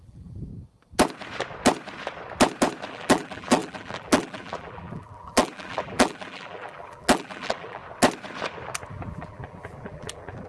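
Century Arms R1A1 Sporter, a .308 FAL-pattern semi-automatic rifle, firing about a dozen shots at an irregular pace of roughly one to two a second, starting about a second in. The rifle cycles each round without a jam.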